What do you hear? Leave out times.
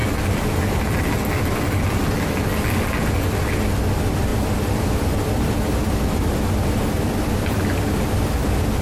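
A steady low hum of room background noise, with no clear sound of the liquid starch being poured.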